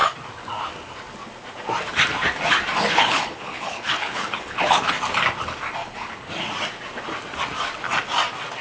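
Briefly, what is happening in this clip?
An English bulldog and a corgi playing chase.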